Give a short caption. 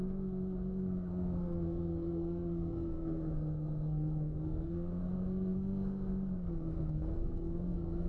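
Car engine heard from inside the cabin, running steadily under way.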